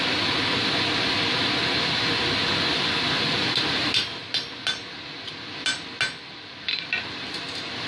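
Hammer striking a hand punch about eight times, sharp ringing metal blows, driving it through a hot steel bar on an anvil to knock the plug out and make the nail hole of a coat hook. A steady rushing noise fills the first half before the strikes begin.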